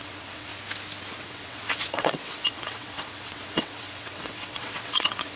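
Heavy flat weight blocks set down one after another on a freshly glued balsa tail fin on a cutting mat, pressing it flat while the glue dries: a scattering of light knocks and clicks, the loudest a little cluster about one and a half seconds in and a sharp click near the end.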